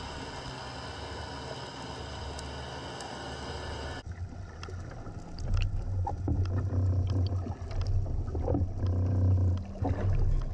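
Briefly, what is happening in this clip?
Underwater sound picked up through a camera's waterproof housing.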